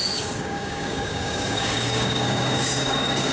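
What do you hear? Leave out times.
NJ Transit Multilevel II bilevel push-pull train, with an ALP-46A electric locomotive at the rear, rolling past at close range as it pulls into the station. The wheels squeal with high steady tones over the rumble of the cars, and low whining tones slowly shift in pitch.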